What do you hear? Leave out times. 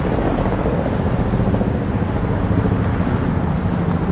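Road traffic: a steady rumble of cars passing on a busy roadway, with no single vehicle standing out.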